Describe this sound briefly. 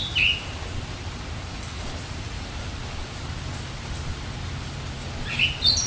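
Birds singing in steady rain.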